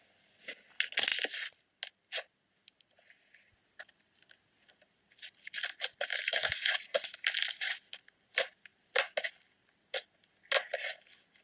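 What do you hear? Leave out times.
Butter slime being pressed and spread by fingers: bursts of sticky crackling and squishing, in several clusters with short quiet gaps between.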